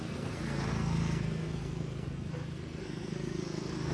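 Street traffic: a motor vehicle's engine passing, swelling to its loudest about a second in, then easing, with another swell near the end.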